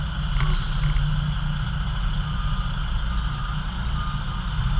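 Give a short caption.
Semi-trailer truck's diesel engine running with a steady low rumble as the rig reverses, over a high-pitched reversing alarm beeping at an even rate.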